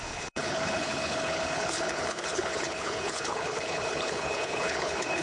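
Electric meat grinder running steadily with a constant motor hum while it minces cooked beef biryani. The sound drops out briefly twice.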